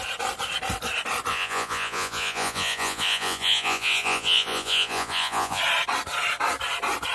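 A black German Shepherd panting hard with its tongue out, in a fast, even rhythm of short breaths.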